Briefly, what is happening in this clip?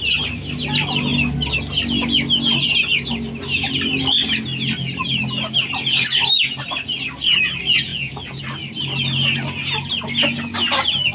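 A flock of free-range native chickens clucking and calling without a break, with a dense chatter of high-pitched calls over lower clucks and an occasional louder single call.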